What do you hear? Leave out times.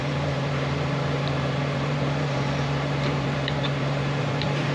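Metal clicks and clinks of a T5 manual transmission's gear and synchronizer being handled and fitted.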